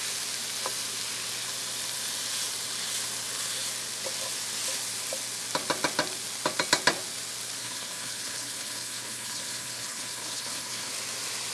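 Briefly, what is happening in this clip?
Sliced sausage, bell peppers and onion sizzling in a stainless steel pot while a wooden spoon stirs them, clacking against the pot now and then.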